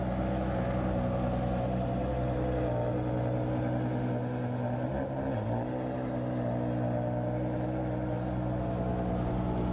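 Ferrari 599 GTO's 6.0-litre V12 idling steadily while stationary, its idle dipping briefly in pitch near the start and again about five seconds in.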